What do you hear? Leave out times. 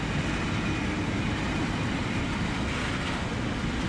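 Container freight train's loaded flat wagons rolling past close by: a steady heavy rumble of steel wheels on the rails.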